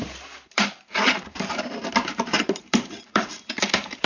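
Cardboard delivery box being handled and opened: a sharp knock about a second in, then a run of rustles, scrapes and sharp clicks as the taped flaps are pulled apart.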